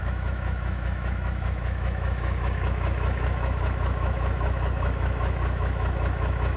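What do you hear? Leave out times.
Bulldozer's diesel engine running hard and steady.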